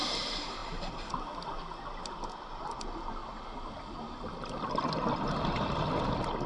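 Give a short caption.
Scuba diver breathing through a regulator underwater, heard through the camera housing.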